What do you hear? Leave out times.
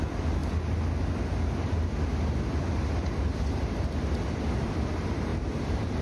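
Steady low wind rumble on the microphone over the constant rush of water in a shallow fountain pool.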